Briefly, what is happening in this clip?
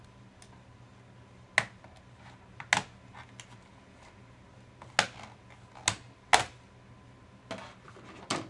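Scattered sharp clicks, taps and knocks of hands and a screwdriver on a laptop's plastic case as it is turned over and the screws and access panel on its underside are taken off.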